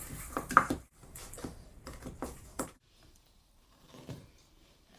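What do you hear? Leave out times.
Utensils clicking, scraping and knocking against a stainless steel mixing bowl and the stand mixer's beaters as cookie dough is worked: a quick run of clatters that stops abruptly several times.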